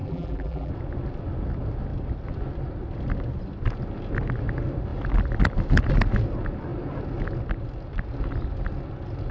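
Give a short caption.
Steady wind rumble on the microphone of a moving bicycle, with city street traffic running.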